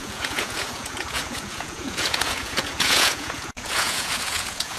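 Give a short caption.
Stream water running.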